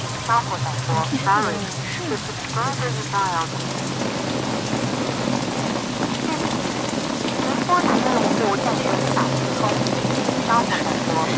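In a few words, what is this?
thunderstorm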